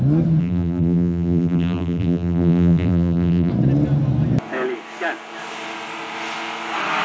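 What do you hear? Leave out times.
Several folk-race (jokkis) cars' engines running flat out on a gravel track, their pitch climbing and dropping with each gear change and throttle lift.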